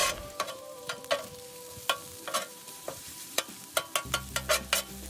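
Metal spatula clicking and scraping irregularly on a Blackstone 22-inch griddle's steel top while mixing fried rice, with the rice sizzling under it.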